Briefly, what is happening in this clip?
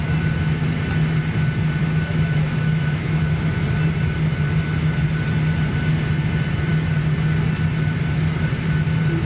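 Steady cabin noise inside a Boeing 737-800 on the ground before takeoff: a constant low hum with a thin steady whine above it and an even rush of air.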